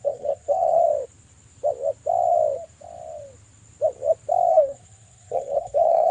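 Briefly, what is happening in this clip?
Spotted dove cooing.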